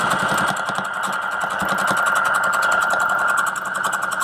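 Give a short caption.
Brother electric sewing machine stitching a seam in canvas fabric, sped up to double speed. A few short starts and stops come first.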